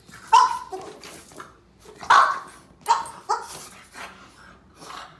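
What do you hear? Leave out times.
Boston terrier giving a string of short, strange huffing barks ('fugah!'), the gruff, awkward barking of a dog that rarely barks.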